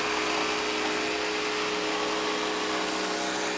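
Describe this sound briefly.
Festool PSC 420 Carvex 18V brushless cordless jigsaw cutting plywood, with a small dust extractor running on its dust port.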